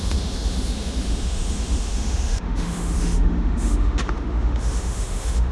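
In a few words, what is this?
spray can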